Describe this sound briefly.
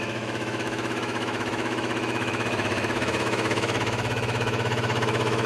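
Electric kitchen blender's motor running steadily at speed, blending a pudding mixture.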